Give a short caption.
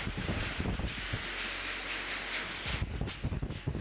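Handheld hair dryer blowing steadily with a hissing rush of air.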